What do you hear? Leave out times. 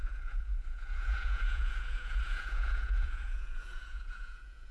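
Wind buffeting the microphone of a camera worn by a downhill skier, with the hiss and scrape of skis on packed snow swelling now and then through the turns.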